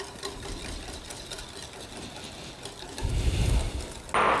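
Mostly quiet kitchen, with faint handling sounds of bowls and utensils on a countertop. A low rumble of handling comes about three seconds in, and a single sharp knock follows near the end.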